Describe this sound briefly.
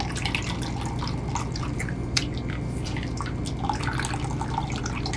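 Soy milk dripping and splashing from a squeezed cloth bag of cooked soybean mash into a stainless steel bowl of milk, as the milk is pressed out of the okara pulp for tofu. The drips come irregularly, with a few louder splashes among them.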